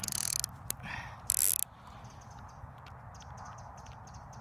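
Fishing reel being worked against a hooked carp, ticking lightly about four times a second through the second half, after two short loud rasping bursts in the first two seconds.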